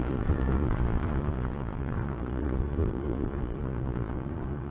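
Yamaha FZS V3 motorcycle riding along at a steady pace: a steady rush of wind on the microphone over the low drone of its single-cylinder engine and road noise.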